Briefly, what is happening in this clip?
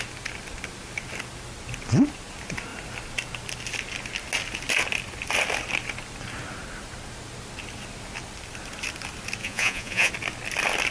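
Foil trading-card pack wrapper crinkling and cards being shuffled in gloved hands, in scattered soft crackles and clicks.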